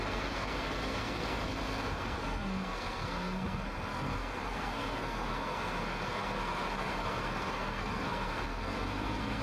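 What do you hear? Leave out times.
Case 580L backhoe loader's turbo diesel engine running under load.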